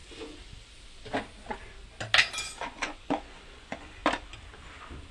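Wooden spatula knocking and scraping against a nonstick frying pan while stirring a dry dal filling, with a louder ringing clink about two seconds in.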